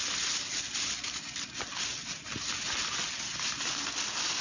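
Continuous rustling and crinkling of packaging, with many small crackles, as school supplies are handled and shifted.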